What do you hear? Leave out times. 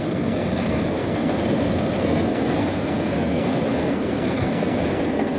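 Freight train cars rolling past: a steady, loud rumble of steel wheels on the rails.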